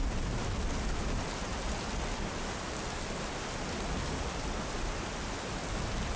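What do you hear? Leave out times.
Steady rain with rolling thunder.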